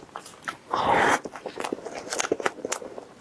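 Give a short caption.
Close-up eating sounds of someone chewing a soft, creamy mille crêpe cake: many wet mouth clicks and smacks throughout.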